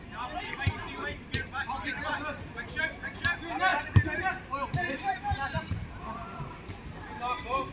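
Players' distant shouts and chatter across a 5-a-side pitch, with several sharp thuds of a football being kicked, the loudest about three and a half seconds in.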